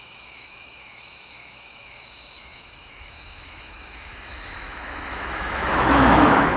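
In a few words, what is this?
insect chorus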